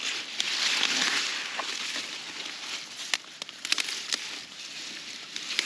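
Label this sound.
rustling leaves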